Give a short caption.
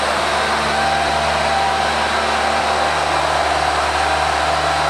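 2003 Kawasaki ZZR1200's inline-four engine idling steadily.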